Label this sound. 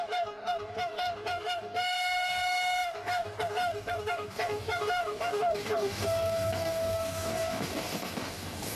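train horn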